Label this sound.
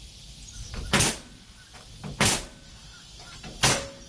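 nail gun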